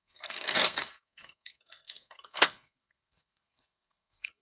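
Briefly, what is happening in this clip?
Crinkling of a plastic packet being handled, in several short bursts.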